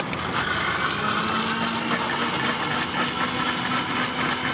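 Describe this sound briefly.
Bajaj electric mixer-grinder blending pomegranate seeds with milk.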